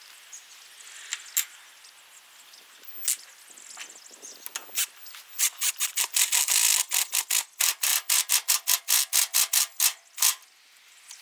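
Cordless drill driving Tapcon concrete screws through the air-conditioner unit's mounting foot into the slab: a couple of single clicks, then a run of rapid sharp clicks, about five a second, for around five seconds, stopping about a second before the end.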